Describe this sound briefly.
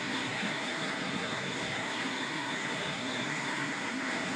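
Eurofighter Typhoon's twin EJ200 turbofans heard from inside the rear cockpit: a steady whine and rush at low taxi thrust as the jet rolls out and taxis after landing.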